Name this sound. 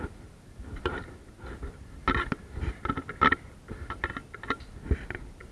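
footsteps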